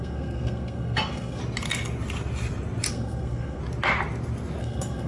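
Wooden spoon stirring a thick dip in a glass mixing bowl, with scattered light clicks and knocks against the glass. One sharper knock comes about four seconds in.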